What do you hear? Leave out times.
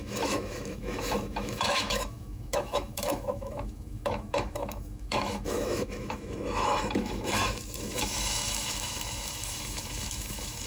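Kitchen tongs knocking and scraping against a small nonstick pan while a cheese pizza is lifted and flipped.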